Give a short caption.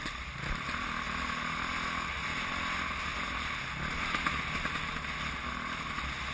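Dirt bike engine running as the bike rides along a rough dirt trail, heard close from on board, with rushing noise.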